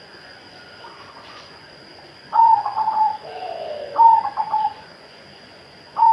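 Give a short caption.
Zebra dove (perkutut) cooing.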